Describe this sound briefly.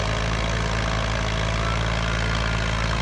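Massey Ferguson 240's three-cylinder diesel engine running steadily under heavy load, hauling a trolley piled with sugarcane.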